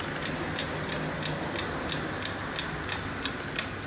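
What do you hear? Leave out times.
Hermle mechanical mantel clock ticking with a quick, even beat.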